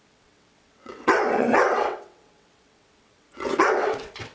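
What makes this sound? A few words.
dog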